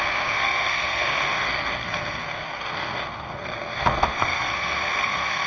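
Steady, loud noise of a running machine, with a couple of knocks about four seconds in.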